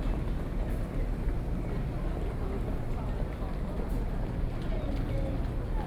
Taipei Main Station, Zhongzheng District, Taipei City - in the MRT Station
Taipei City, Taiwan, 4 November 2012